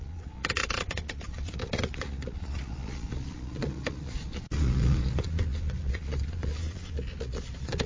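Nylon cable tie being ratcheted tight around the base of a handbrake lever boot: a quick run of zipping clicks about half a second in, and a shorter run near the end, with handling rustle and a dull thump around the middle.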